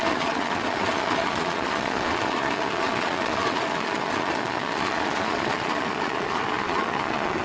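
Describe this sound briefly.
Electric grape destemmer running steadily as grape clusters are tipped into its hopper: a continuous mechanical rattle and churn with a faint steady motor tone.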